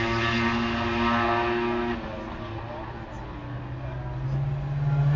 Towcester, UK - british motorcycle grand prix 2022 ... moto grand prix ...
british motorcycle grand prix 2022 ... moto grand prix first practice ... dpa 4060s on t bar on tripod to zoom f6 ...
England, United Kingdom